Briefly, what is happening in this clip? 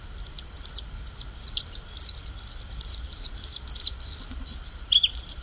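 Male bluethroat singing: long phrases built of fast runs of repeated high, ringing notes.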